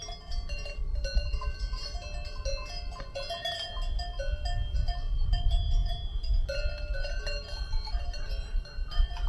Le Plan/ Haut Combloux: - Le Plan/ Haut Combloux: Walking in the Mtn forest and fields listening to cloches de vache (cow bells)